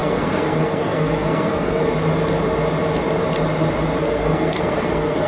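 Steady room hum from a fan or ventilation unit, carrying two held low tones. A few faint, short ticks from the cannula dressing being handled and pressed down sit over it.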